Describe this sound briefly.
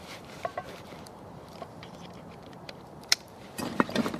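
Fabric stuff sack being rolled up and handled.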